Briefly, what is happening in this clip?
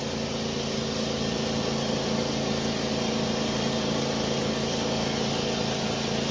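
An engine running steadily.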